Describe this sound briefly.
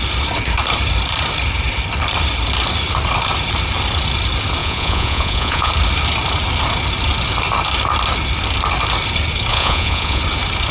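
Battery-powered cat teaser toy's small motor whirring steadily, with irregular light clicks and taps from its mechanism and swinging feather lure.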